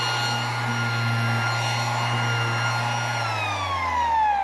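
Ridgid 18-volt cordless 5-inch random orbital sander running steadily on its lowest speed setting, speed 1, with a steady hum and whine. About three and a half seconds in it is switched off, and the whine falls in pitch as the motor spins down. It is not that loud.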